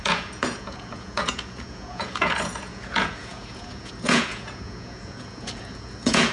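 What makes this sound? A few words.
knife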